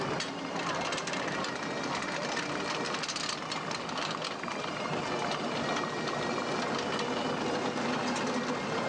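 Tracked military carrier driving past close by, its engine running and its steel tracks clattering and clanking on the road surface.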